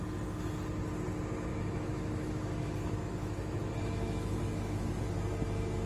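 Excavator diesel engine running steadily with an even drone.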